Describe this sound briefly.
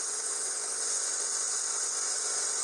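Abrasive chop saw cutting through a thick rusty steel pipe clamped in its vise: a loud, steady high-pitched whine and grinding of the wheel in the metal, throwing sparks.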